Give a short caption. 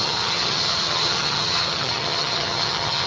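Steady hum of a running workshop machine's electric motor, even and unchanging.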